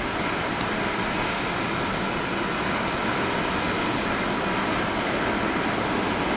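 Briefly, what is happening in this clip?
Jet airliner engines running steadily: an even rush of noise with a faint whine of steady tones above it.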